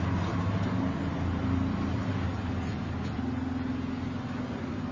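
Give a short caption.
Motor vehicles driving slowly through a flooded street: a steady engine hum under the hiss of tyres in water.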